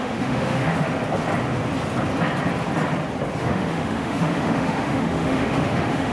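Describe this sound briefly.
Steady machine noise of an automated 18-litre square tin can body line running, its stations and conveyors working as can bodies are carried along.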